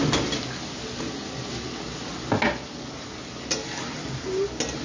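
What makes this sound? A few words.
frying food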